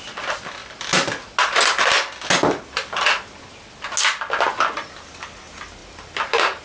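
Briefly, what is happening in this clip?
Plastic spring-powered toy foam-dart blaster (X-Shot Vigilante double-barrel) being worked and fired.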